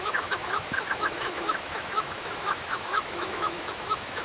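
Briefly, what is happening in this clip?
Chukar partridges calling.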